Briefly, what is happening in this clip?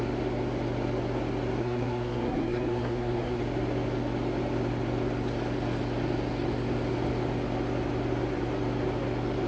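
Steady low machine hum, like a motor or appliance running, holding the same level with no change.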